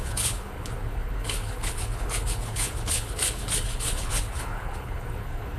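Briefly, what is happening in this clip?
Taro root being shredded on a hand grater.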